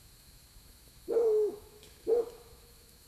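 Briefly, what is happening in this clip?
An owl hooting.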